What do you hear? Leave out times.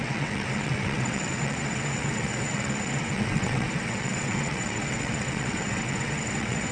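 Steady engine and tyre noise heard from inside a car's cabin while it drives along a highway.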